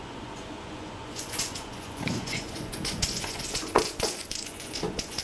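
A cat batting a small toy around the floor: a run of irregular light clicks and rattles starting about a second in, with a couple of louder knocks around four seconds.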